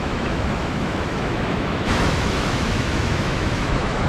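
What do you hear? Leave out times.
Ocean surf breaking and washing up a sandy beach, with wind buffeting the microphone. The sound shifts abruptly several times.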